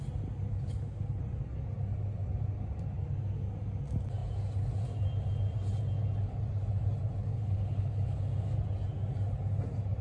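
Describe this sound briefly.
Steady low rumble, with faint light clicks and scrapes over it.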